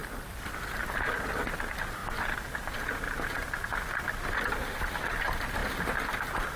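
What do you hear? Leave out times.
Dry leaves and twigs crackling under the knobbly tyres of a KMX Cobra recumbent trike as it rolls over a leaf-covered woodland track, with scattered sharp clicks and snaps.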